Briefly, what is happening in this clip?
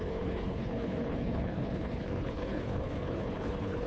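KTM Duke 200 single-cylinder motorcycle engine running on the road, its pitch rising and falling with the throttle and changes of speed, under steady wind and road rush.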